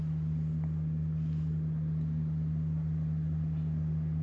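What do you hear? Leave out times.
A loud, steady low hum.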